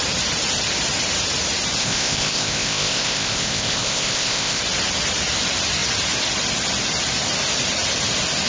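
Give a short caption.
Waterfall rushing over rock, a steady even hiss of falling water.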